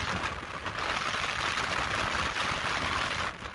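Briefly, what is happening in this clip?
Powerboat running at high speed, about 60 mph with the engine near 5,000 rpm: a loud, steady rush of wind and water over the hull and microphone, with the engine's low drone underneath. The rush dips briefly a few times.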